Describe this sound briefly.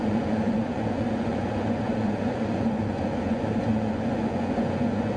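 Steady drone inside an aerial refueling tanker in flight: engines and airflow making a constant rumble with a steady hum.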